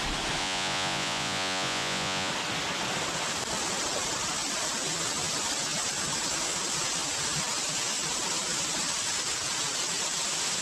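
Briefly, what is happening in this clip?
Waterfall with a good flow of water, falling and splashing in a continuous rush.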